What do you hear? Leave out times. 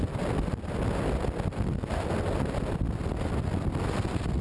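Wind buffeting the microphone over the steady road noise of a car driving at speed.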